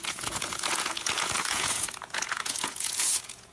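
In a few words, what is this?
plastic bag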